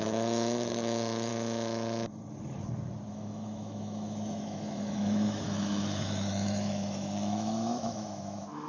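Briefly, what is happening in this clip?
Racing longtail boat engines running hard as the boats speed past, a steady high-revving note over the hiss of spray. The note changes abruptly several times.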